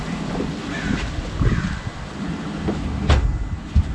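Wind buffeting the microphone: an uneven low rumble outdoors. A single sharp knock a little after three seconds in is the loudest sound.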